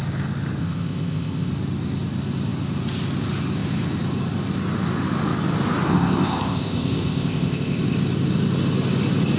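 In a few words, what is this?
freight train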